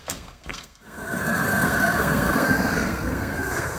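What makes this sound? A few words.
gas burner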